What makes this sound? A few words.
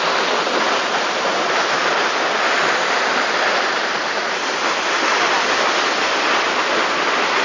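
waterfall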